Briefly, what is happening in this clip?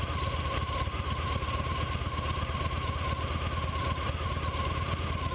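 Motorcycle engine idling steadily.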